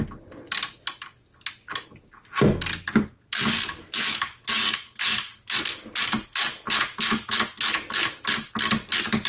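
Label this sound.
screwdriver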